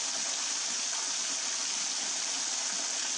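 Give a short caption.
Small waterfall: thin streams of water falling from a rock overhang and splashing into a shallow pool below, a steady, hiss-like rush of falling water.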